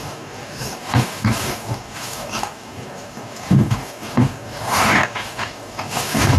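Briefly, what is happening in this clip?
A sheet of stiff card being handled and fitted against an engine block: soft rustling with a few scattered light taps and clicks.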